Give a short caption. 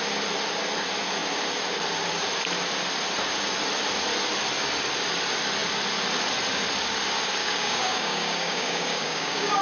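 Backpack disinfectant sprayer running: a steady hiss of spray from the wand.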